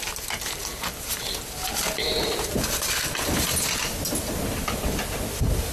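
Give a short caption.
Handling noise from a tarot deck and its box being moved about: scattered small clicks and rustles.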